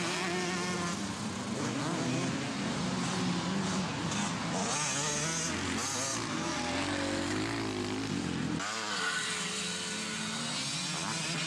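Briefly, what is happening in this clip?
Evo-era motocross bikes racing, their engines revving up and falling back over and over as the throttle is worked and gears change.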